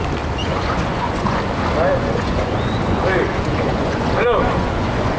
紅頭村, Ponso no Tao - Small pier
Small pier
Zoom H2n MS +XY